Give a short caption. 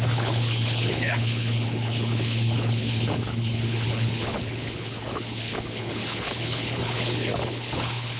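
Yamaha outboard motor running with a steady low hum as the boat moves, with wind buffeting the microphone and water rushing past the hull.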